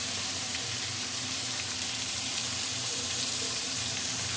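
Onion, tomato and chopped vegetables frying in oil in a kadhai, with a steady sizzle.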